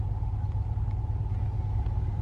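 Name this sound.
locomotive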